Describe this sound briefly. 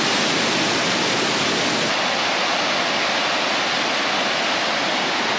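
Whitewater of the Nisqually River rushing over rocks under a log footbridge, a steady loud rush.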